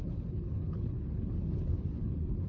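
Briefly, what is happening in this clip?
A vehicle's steady low rumble, with a few faint clicks.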